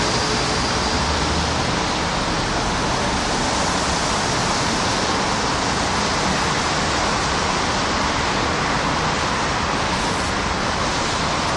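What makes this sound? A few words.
rain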